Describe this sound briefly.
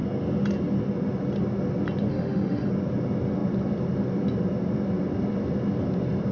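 Hand hammer striking a red-hot steel cross on an anvil.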